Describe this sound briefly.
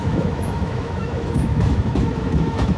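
Sydney Trains double-deck electric trains passing close by.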